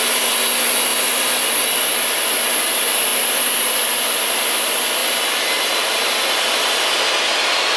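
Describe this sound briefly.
Jobsite table saw running steadily while ripping a pine board lengthwise.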